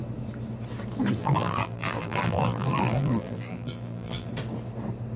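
Dogs vocalizing while play-fighting: a burst of growly, noisy calls from about a second in, lasting about two seconds.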